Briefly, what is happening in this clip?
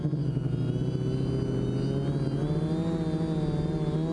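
Quadcopter's electric motors and propellers buzzing, heard close up from the onboard camera.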